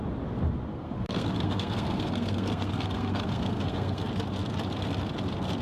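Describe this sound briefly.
Steady road noise of a car being driven, heard from inside the cabin.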